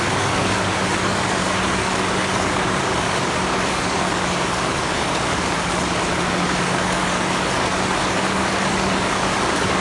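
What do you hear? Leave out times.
Heavy rain falling steadily, a dense even hiss of rain on the boat and the water.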